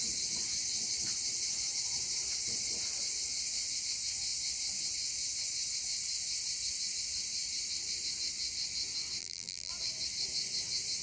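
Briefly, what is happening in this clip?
Cicadas singing in a steady, high-pitched chorus with a fast, even pulsing.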